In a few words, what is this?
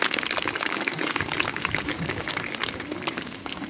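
applause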